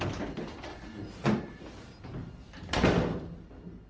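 A door being opened and shut, with a sharp knock about one and a half seconds in and a louder, longer bang about three seconds in.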